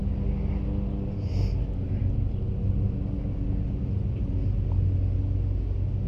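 A motor running steadily: a low, even hum.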